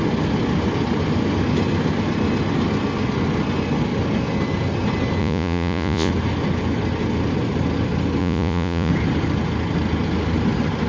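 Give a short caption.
PAZ 320414 bus heard from inside the passenger cabin while driving: a steady engine drone with road noise.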